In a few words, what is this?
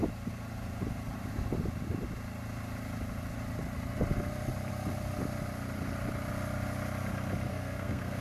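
vehicle engine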